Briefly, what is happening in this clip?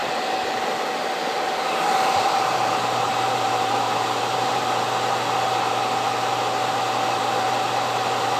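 Hand-held hair dryer running steadily: a rushing blow with a steady high whine.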